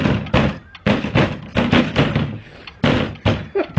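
Fists pounding a plastic folding table again and again as two people try to smash small tomatoes on it: irregular thuds about two to three a second, with bowls rattling on the table.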